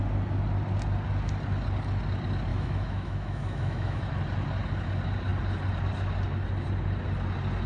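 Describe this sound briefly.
Scania lorry's diesel engine idling steadily.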